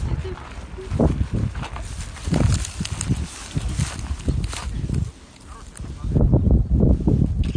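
Indistinct voices with irregular knocks and rustles; busier toward the end.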